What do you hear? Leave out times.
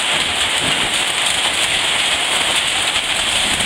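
Hailstorm: hailstones pelting down heavily, a dense, steady clatter of countless small impacts that keeps up without a break.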